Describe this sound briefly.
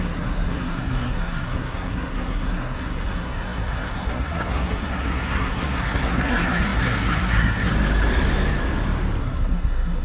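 Busy street traffic: the engines of passing vehicles, a steady low rumble with road noise.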